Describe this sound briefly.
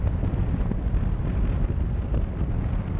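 Kawasaki Ninja sport bike's engine running under way, heard from the rider's seat.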